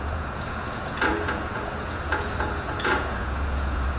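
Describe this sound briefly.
A hand tool clinking against metal on a car's underside.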